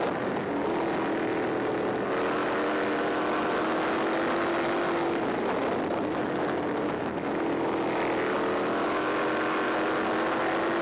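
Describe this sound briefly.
Racing sprint car engine heard from the cockpit at full race pace. Its pitch climbs, falls away briefly and climbs again, over and over: on the gas down each straightaway and off for each turn, lap after lap.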